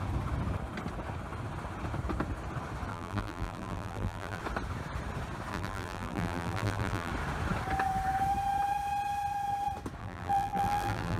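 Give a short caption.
A 15-inch gauge steam train running, heard from a carriage.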